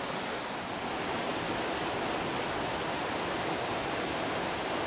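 River rapids rushing: a steady, even wash of whitewater noise.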